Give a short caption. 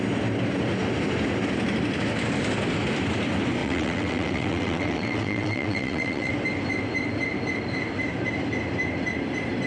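BNSF freight train rolling past.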